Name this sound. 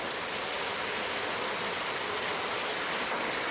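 vehicle horn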